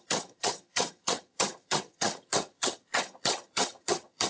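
Metal meat mallet pounding boneless pork loin flat through wax paper on a wooden board: quick, even blows, about three a second, each a short sharp slap.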